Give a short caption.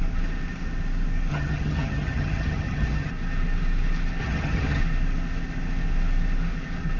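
Steady low drone of a fishing boat's engine with wind and sea noise.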